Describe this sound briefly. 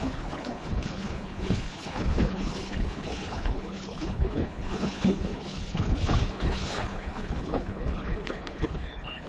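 Gusty wind buffeting the microphone, with small waves slapping against the hull of a small boat.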